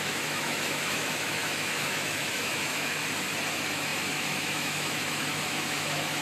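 Steady hiss with a faint low hum from running aquarium equipment: the filtration pump and circulating water.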